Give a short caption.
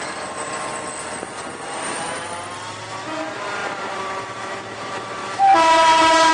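A GT22 diesel locomotive's horn sounds two long blasts.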